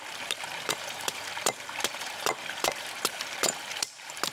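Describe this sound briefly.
A Condor Hudson Bay large knife carving a tent stake against a log.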